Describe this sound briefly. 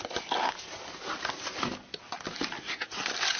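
Cardboard box flaps being opened and white packing wrap crinkling and rustling as a small camera is unwrapped by hand, in a run of irregular rustles.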